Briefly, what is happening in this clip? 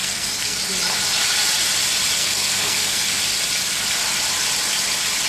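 Marinated chicken pieces sizzling in hot oil as they are laid into a nonstick wok.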